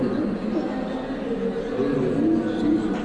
cologne, museum ludwig, media works - cologne, museum ludwig, kutlug Ataman - media installation
media works at the contemporary art museum ludwig in cologne